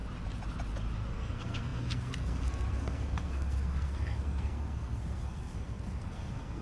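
Two small puppies playing on grass: faint rustling and a few small clicks over a steady low rumble, with no clear barking.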